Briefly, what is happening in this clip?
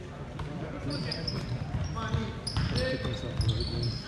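Basketball game on a hardwood gym court.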